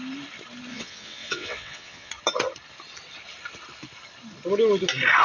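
A metal spatula stirring and scraping chicken curry in a metal kadai, with a few sharp clinks against the pan and a faint sizzle. A brief voice-like call sounds near the end.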